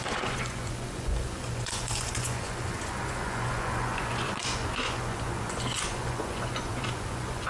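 Close-miked eating: a bite of food taken from chopsticks and chewed, with scattered sharp mouth and chopstick clicks and soft chewing sounds in between.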